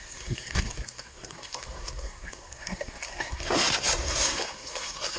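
Water splashing briefly and loudly about three and a half seconds in, close to the microphone, amid scattered light knocks of handling.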